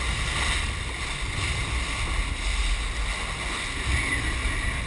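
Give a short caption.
Offshore sportfishing boat underway: a steady low engine rumble under the rushing wash of the wake.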